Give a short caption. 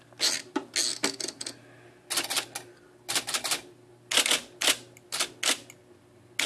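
IBM electric typewriter with a Selectric-style type ball typing: a dozen or so sharp clacks in small clusters, over the steady hum of its motor. This is a test of a newly installed correction tape.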